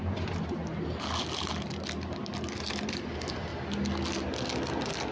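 Clear plastic bag crinkling and crackling as it is handled. Under it runs the steady low hum of a motor vehicle engine.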